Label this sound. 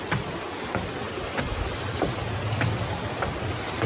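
footsteps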